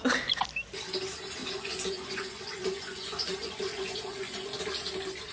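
Bathwater lapping and dripping quietly around a plastic box with a cat sitting in it, over a faint steady hum. This starts about a second in, after a short drawn-out call at the very start.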